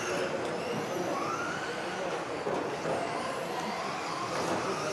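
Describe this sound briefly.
Several radio-controlled racing cars running laps together, their electric motors whining in pitches that rise and fall over and over as the cars accelerate and brake.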